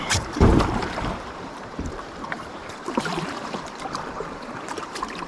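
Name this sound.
kayak water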